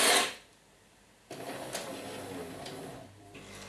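Jura ENA 8 bean-to-cup coffee machine working through a drink cycle: its grinder cuts off about half a second in. After a second of near quiet, an internal motor runs for about two seconds. Then a steady, lower hum sets in as the machine goes on to brew the espresso.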